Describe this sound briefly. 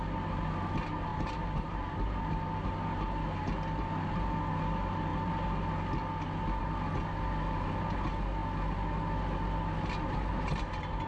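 Kubota L2501 tractor's three-cylinder diesel engine running steadily under load while pulling a disc harrow through the ground, with a steady high whine over the engine note and occasional faint ticks.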